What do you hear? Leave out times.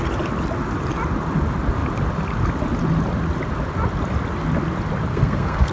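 River water lapping and trickling against a kayak's hull, over a low steady rumble, with a few faint ticks.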